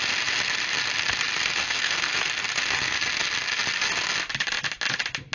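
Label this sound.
firecrackers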